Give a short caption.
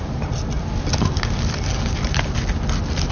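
Crisp crackling and small clicks of dry nori seaweed being handled and wrapped around rice into temaki hand rolls, over a low steady hum.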